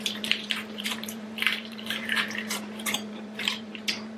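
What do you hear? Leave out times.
Wet smacking and chewing of someone eating saucy prawns.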